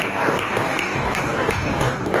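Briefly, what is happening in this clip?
Audience applauding.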